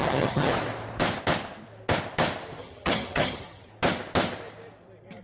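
Pistol fired in four quick pairs, eight shots in all: two shots about a third of a second apart, then a short pause before the next pair.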